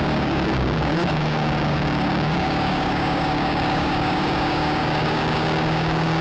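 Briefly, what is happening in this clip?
V-twin motorcycle engine heard from on board at road speed, over steady wind rush. It holds steady cruising revs with a few short dips in engine speed.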